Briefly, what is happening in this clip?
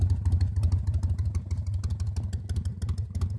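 Harley-Davidson Sportster 1200 Seventy-Two's air-cooled V-twin, fitted with a Screamin' Eagle engine kit, idling.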